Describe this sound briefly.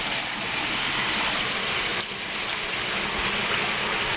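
Water of a small stream running steadily into a karst sinkhole, a continuous rushing hiss, with a few short knocks and rustles now and then.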